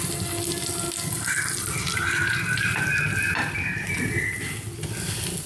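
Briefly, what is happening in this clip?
Bread slices frying in melted butter on a hot dosa griddle, a faint steady sizzle.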